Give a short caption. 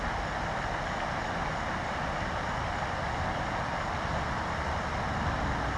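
Steady outdoor background noise: an even, low rumble and hiss like distant road traffic.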